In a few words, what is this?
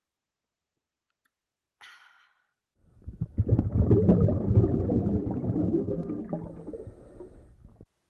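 rumble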